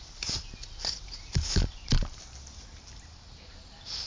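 A Boston terrier snuffling close up at a hollow plastic lattice ball, with short hissy sniffs. Three sharp knocks on the plastic come in quick succession near the middle.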